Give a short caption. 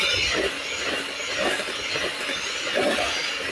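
Hamilton Beach electric hand mixer running on high, its beaters whipping cream cheese and salsa in a bowl.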